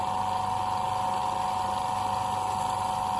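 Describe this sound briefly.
Wood lathe motor running with a steady hum while sandpaper is held against the spinning bamboo workpiece.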